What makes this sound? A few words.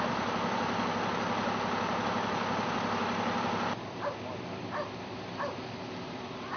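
fire engine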